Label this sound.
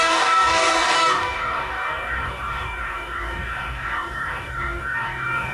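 train horn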